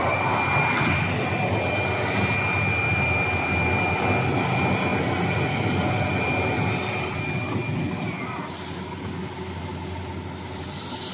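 Coreless winder machine for air bubble film running: a motor whine rises quickly at the start, holds steady, then falls away about eight seconds in, over a mechanical rumble. Short bursts of hiss come near the end.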